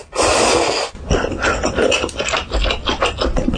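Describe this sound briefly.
Close-miked crunching and chewing of crisp spicy pickled radish chunks, a rapid run of crisp crunches.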